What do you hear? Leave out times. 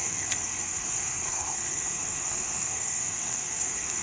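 A steady, high-pitched insect chorus.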